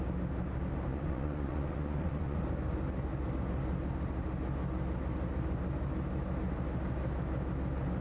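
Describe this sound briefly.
A ferry's diesel engines running steadily underway, a deep, even drone with several steady low tones.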